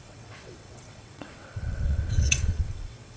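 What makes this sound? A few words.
cutlery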